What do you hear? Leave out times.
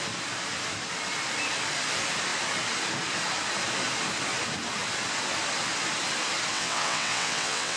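Heavy downpour of rain falling on the street and buildings: a steady, dense hiss.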